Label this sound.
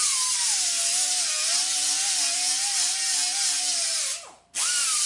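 welder, die grinder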